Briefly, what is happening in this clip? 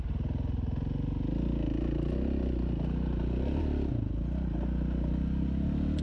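Dirt bike engine running hard on a trail ride, its pitch rising and falling with the throttle as the rider works through the terrain.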